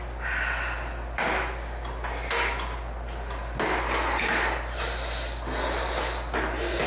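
Indoor spin bike knocking and clunking as it is mounted and pedalled: about five sharp thumps at uneven spacing over a steady low hum.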